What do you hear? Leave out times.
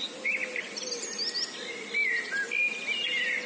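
A chorus of small songbirds, with many short chirps, trills and twitters overlapping.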